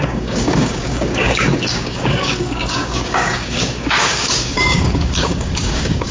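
Close-up wet eating sounds of juicy roast chicken being chewed and pulled apart by hand: irregular lip smacks, moist clicks and short squelches.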